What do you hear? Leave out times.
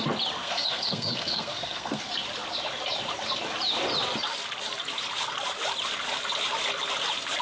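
Water running steadily into a large cooking pot as it is filled.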